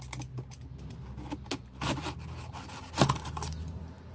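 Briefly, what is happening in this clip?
A tape-sealed cardboard shipping box being handled and opened with gloved hands.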